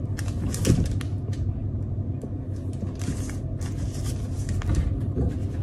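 Crumbly white microwaved chunks crunching and crumbling as they are chewed and broken apart by hand: a run of sharp crackles and snaps, loudest about half a second in.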